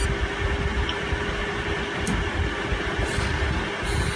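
Coil whine from an Asus ROG Strix RX 580 graphics card under load: a high-pitched whine that cuts out just after the start and comes back about four seconds in, over a steady low hum and rumble, with a single click about two seconds in. The whine persists with a new power supply fitted, so it is not caused by the PSU.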